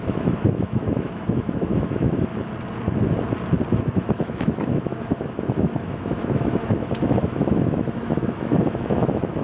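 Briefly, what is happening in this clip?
Wind rushing over the microphone and the rolling noise of a bicycle on a paved trail, a steady rush with frequent small clicks and knocks from the moving bike.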